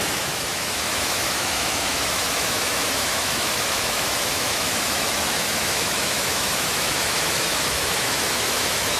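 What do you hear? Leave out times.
Four-tier, 40 m waterfall pouring into a rocky pool: a steady, even rush of falling water.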